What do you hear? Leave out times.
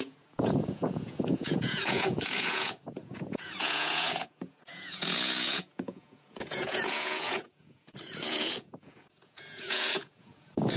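A cordless drill driving screws into a pine armrest in a series of short trigger bursts, each whirring up and stopping.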